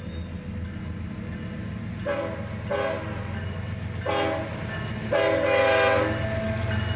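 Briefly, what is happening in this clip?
Freight train led by two GE diesel locomotives, a Ferromex ES44AC and a BNSF ET44C4, sounding its air horn in several blasts as it approaches.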